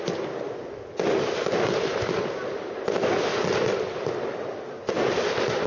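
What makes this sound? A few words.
fireworks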